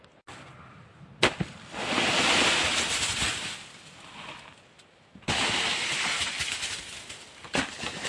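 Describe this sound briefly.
A wooden stick knocking on snow on a tarp-covered hut roof.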